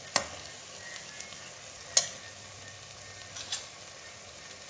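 Rice and peas frying in oil in an aluminium pressure cooker with a steady sizzle, stirred with a steel slotted spoon that knocks sharply against the pot three times.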